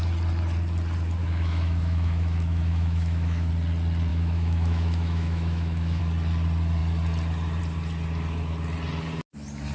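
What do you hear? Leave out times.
Boat engine running with a steady low drone.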